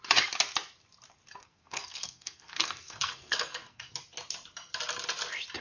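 Irregular small metallic clicks and rattles from a die-cast Siku Brantner three-axle tipper trailer model being handled, as the chain and pin that lock the tipping body are released on its far side. A few clicks come at the start, then a short pause, then a run of uneven clicking.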